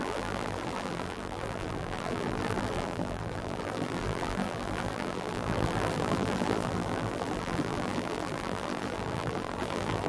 Port Dalhousie East Pier terminus, St. Catharines, ON, Canada - East Pier
The sound of Lake Ontario at the newly-rebuilt Port Dalhousie East Pier (St. Catharines, ON). First we hear the Zoom H2n on the surface of the pier, then amid the rock berm below the pier surface but above the water, then we hear the Aquarian Audio H2a hydrophone about a half meter underwater at 2 close locations. The Port Dalhousie Piers, first constructed in the 1840s at the terminus of the second Welland Canal, extend the mouth of Port Dalhousie harbour on both the east and west banks. The piers were closed for safety reasons in 2015 and re-opened in June 2021.